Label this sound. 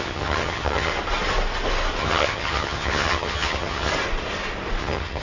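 steam locomotive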